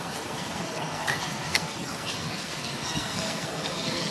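Steady outdoor background noise with faint bird chirps in the second half and two light clicks about one and a half seconds in.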